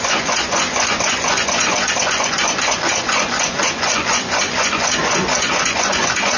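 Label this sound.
clock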